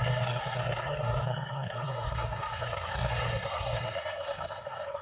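John Deere tractor's diesel engine running with a deep, pulsing rumble, heard from the driver's seat; the low rumble eases after about four seconds as the engine drops back.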